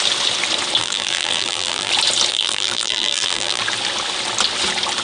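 Egg omelette (Padang-style telur barendo) frying in a wok of deep hot oil with a steady sizzle, louder for a moment about two and a half seconds in as it is turned. A few sharp clicks and scrapes come from the wooden spatula and metal skimmer against the wok.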